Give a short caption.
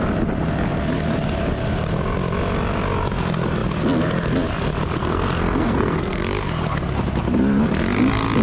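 Motocross dirt bike engine revving up and down as it is ridden on the track, its pitch rising and falling again and again.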